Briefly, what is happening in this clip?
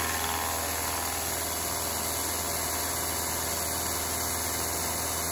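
Indexable carbide-insert end mill on a Bridgeport-type mill entering a 4140 heat-treated steel shaft and taking a 50-thou-deep pass. The sound comes in suddenly and loud as the cutter bites.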